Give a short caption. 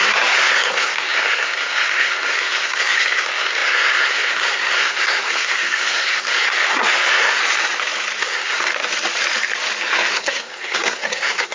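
Mountain bike riding over rough slickrock: a steady rushing noise broken by frequent rattles and knocks from the bike jolting over the rock.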